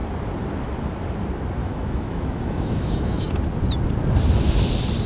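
Snowy owl calls: two high, thin whistled screeches about a second apart, each held steady and then falling away at the end, the second a little hoarser.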